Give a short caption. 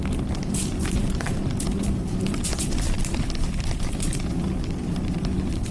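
Mountain bike riding over a rough dirt-and-gravel trail: a loud, steady low rumble of tyres and the shaking camera mount, with many small clicks and rattles from the bike and loose stones.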